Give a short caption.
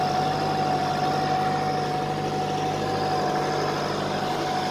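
Kuhn Euromix vertical feed mixer wagon running, driven by its tractor: a steady mechanical hum with a constant high whine, unchanging in speed.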